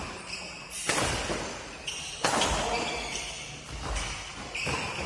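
Badminton rackets hitting a shuttlecock during a doubles rally, several sharp hits roughly a second or more apart, each echoing in a large hall.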